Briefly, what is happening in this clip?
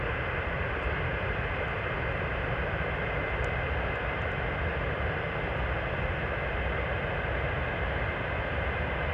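Avro Vulcan XH558's Rolls-Royce Olympus turbojets running steadily on a ground engine test: a high, steady whine over an even rushing roar.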